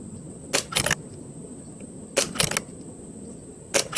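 Three shots from a Brocock Sniper XR Sahara PCP air rifle firing .22 pellets, about a second and a half apart. Each is a sharp crack followed by two or three quieter clicks.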